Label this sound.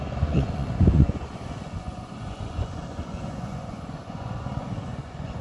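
lorry engine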